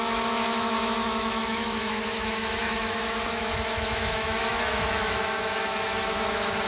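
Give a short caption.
DJI Air 2S quadcopter hovering close by, its four propellers giving a steady buzzing whine with a few slight shifts in pitch as it holds position.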